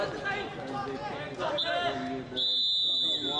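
Referee's whistle on a hockey pitch: a short blast about one and a half seconds in, then a louder blast lasting about a second, over the chatter of spectators talking.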